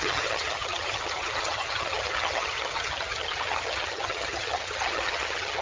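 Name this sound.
river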